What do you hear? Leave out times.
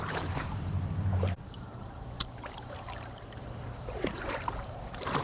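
Creek water moving and sloshing around a wader's legs, with scattered small splashes over a steady low hum.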